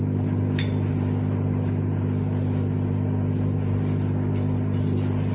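Steady electrical hum of an induction cooktop running under a pressure cooker, with a few faint crackles from cumin seeds and green chillies frying in ghee.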